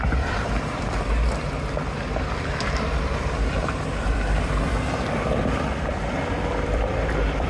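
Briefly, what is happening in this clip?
Jeep Wrangler crawling slowly over loose rocks: the engine running at low revs with stones crunching and clicking under the tyres, and wind rumbling on the microphone.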